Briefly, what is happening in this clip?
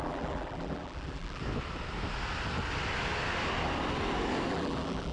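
Road traffic.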